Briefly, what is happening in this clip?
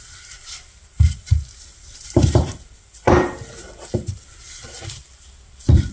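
Wooden rolling pin rolling out shortcrust pastry dough: a soft rubbing of the pin over the dough and sheet, broken by scattered dull knocks as the pin is pressed, lifted and set down.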